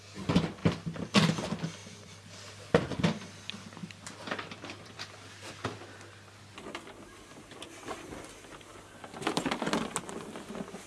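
Scattered knocks and clatters of gear being handled and a plastic equipment case being worked, over a steady low hum, with a denser run of clatter near the end.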